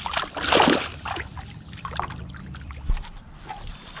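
Water splashing as a bass is let go over the side of the boat, loudest about half a second in, followed by water dripping and a single thump about three seconds in.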